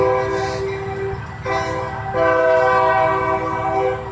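Union Pacific diesel locomotive sounding its air horn as it approaches: a long blast, a short one, then a longer one, the closing part of a grade-crossing horn signal, over the low rumble of the train.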